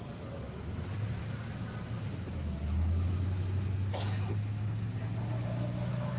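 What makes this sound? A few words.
engine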